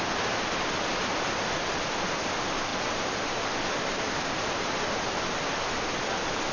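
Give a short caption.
Steady rushing of creek rapids and cascades far below.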